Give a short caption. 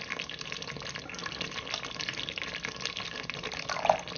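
Thick peanut sauce crackling and popping as it cooks in a stainless steel pot, stirred with a wooden spoon.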